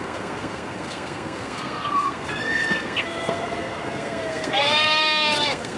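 A goat bleats once, loudly, for about a second near the end, a wavering call with a rich stack of overtones. Before it come a few faint, thin high-pitched calls.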